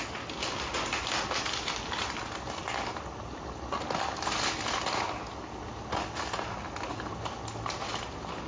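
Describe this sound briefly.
Chicken asado cooking in a pan on the stove.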